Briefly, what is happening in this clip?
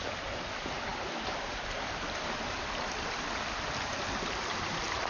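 Spring-fed stream water flowing steadily.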